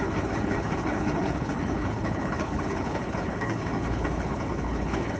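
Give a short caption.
Motor-driven sugarcane juicer running steadily while cane stalks are fed through its crushing rollers, with a faint high whine over the engine noise.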